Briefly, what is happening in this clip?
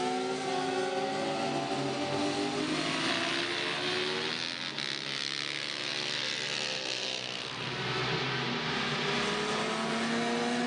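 Several open-exhaust supersport motorcycles passing one after another at full throttle. Each engine's pitch climbs as the bike accelerates and drops as it goes by, and the bikes often overlap.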